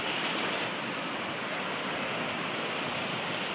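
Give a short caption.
Sea surf breaking on a sandy beach.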